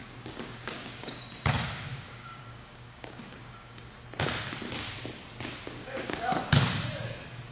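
A volleyball being struck during passing and digging drills in a gym: three loud, sharp smacks about one and a half, four and a half and six and a half seconds in, echoing in the hall, with smaller knocks and short high sneaker squeaks on the court floor between them.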